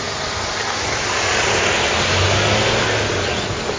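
A motor vehicle passing by: a broad road noise that swells to a peak about halfway through and fades away again.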